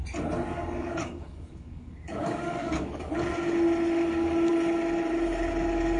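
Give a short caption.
Electric gantry crane lowering a steel coil onto a flatbed trailer.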